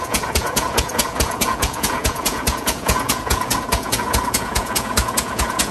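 Antique engine running with a rapid, regular popping exhaust, several sharp beats a second. Near the end a heavier, lower rumble takes over.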